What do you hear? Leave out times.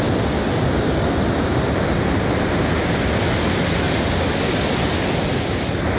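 Ocean surf breaking and washing up a sandy beach in a steady rush, with wind noise on the microphone.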